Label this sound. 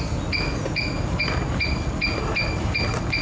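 animal call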